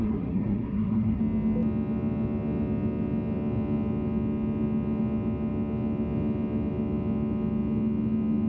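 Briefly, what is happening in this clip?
Cabin noise of an Airbus A320-200 climbing after takeoff: the engines give a steady drone with several held tones over a rush of air.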